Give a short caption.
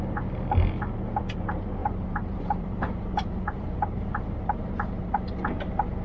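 Scania truck engine running steadily in the cab.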